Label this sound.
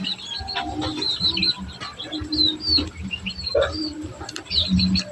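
chicken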